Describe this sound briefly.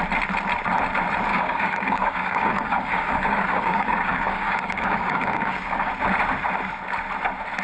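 Steady rush of wind on the microphone and water streaming and splashing past the hull of a 505 racing dinghy sailing fast, with spray coming off the bow.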